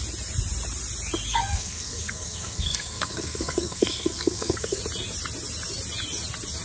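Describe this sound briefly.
Animal calls.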